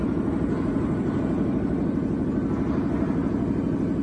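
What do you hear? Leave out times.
Hammer mill shredder line for scrap aluminium, with a 350 kW motor, running loudly and steadily; the machine noise shifts abruptly several times.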